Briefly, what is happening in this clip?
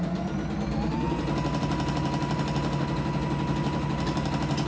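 Singer Fitline 6280 sewing machine starting to sew a straight stitch.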